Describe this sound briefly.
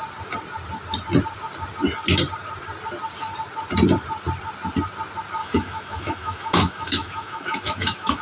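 Separate sharp clicks and knocks of contact blocks and their holders being pressed and seated into a Bentex SK star-delta starter's contactors.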